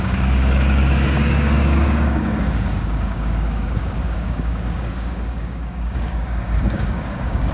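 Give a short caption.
Red London double-decker diesel buses driving past close by. One bus accelerates away.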